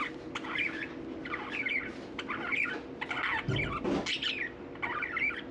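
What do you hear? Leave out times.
Budgerigars chattering and warbling in a continuous stream of short chirps and twitters, over a faint steady hum.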